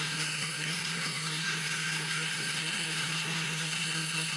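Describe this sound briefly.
Diesel-fired auxiliary coolant heater on a 2016 Mercedes Sprinter running, with a steady high jet-engine-like whine from its combustion blower.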